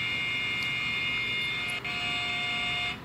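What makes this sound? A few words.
tone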